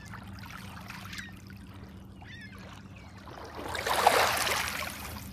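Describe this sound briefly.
Small waves lapping and washing over a pebble lakeshore.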